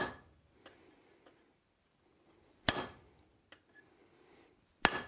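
Hand hammer striking a slot punch into a red-hot steel bar on an anvil: three slow ringing blows about two and a half seconds apart, starting a hot-punched slot.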